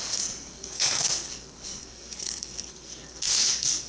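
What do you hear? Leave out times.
A sharp click.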